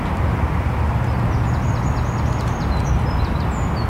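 A steady low hum of idling machinery, with small songbirds chirping and trilling from about one and a half seconds in.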